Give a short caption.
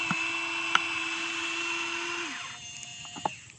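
Huina RC excavator's small electric motors whining steadily as the boom and arm move.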